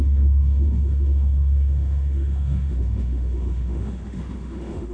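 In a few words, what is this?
car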